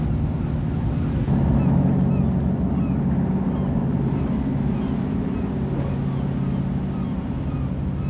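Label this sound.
ship engine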